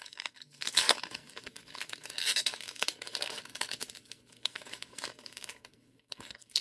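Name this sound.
card pack wrapper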